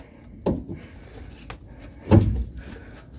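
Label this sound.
tie rod end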